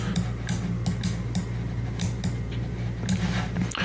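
Irregular clicks from a computer pointing device, a dozen or more over a few seconds, as numbers are drawn stroke by stroke, over a low steady hum.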